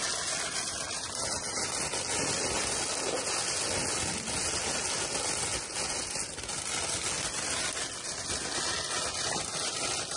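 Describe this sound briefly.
Clear cellophane wrapping film crinkling and rustling as hands gather and tuck it.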